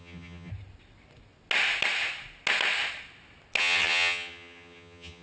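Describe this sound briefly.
Handgun fired in rapid pairs of shots.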